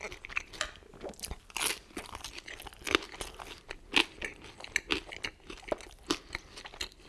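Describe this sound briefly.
Chewing and crunching of pizza close to a microphone, with irregular sharp crackles from the crust throughout.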